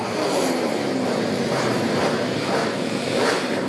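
Race-tuned automatic scooter engines, a Yamaha Mio J bored to 130cc among them, running hard on a road-race circuit. The engine note swings up and down, with a pitch falling steadily from about half a second to two seconds in, and more than one engine audible at once.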